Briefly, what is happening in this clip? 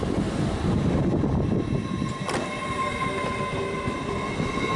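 LNER Azuma (Hitachi Class 800-series) train running slowly past along the platform. A rumble of wheels on rail sits under a whine from its traction equipment that holds steady tones and steps between pitches.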